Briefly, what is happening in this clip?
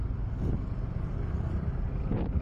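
Motorcycle engine running on the move.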